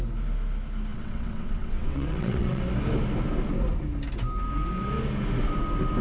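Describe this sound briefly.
Cat D3 bulldozer's diesel engine running under changing load, heard from inside the cab, with its engine speed rising and falling.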